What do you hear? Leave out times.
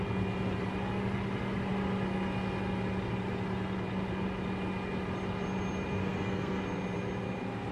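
A heavy machine's engine running steadily.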